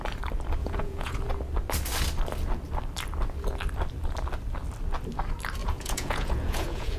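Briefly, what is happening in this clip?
Close-miked chewing and biting of fried sunny-side-up eggs: wet mouth clicks and smacks with soft crunches from the crisp fried edges, going on unevenly throughout.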